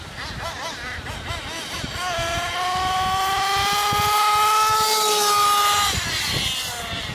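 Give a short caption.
Mugen nitro truggy's small glow-fuel engine running at high revs.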